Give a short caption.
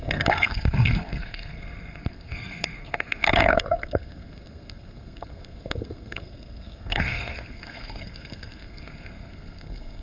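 Water sloshing and gurgling, with a few short, louder splashes.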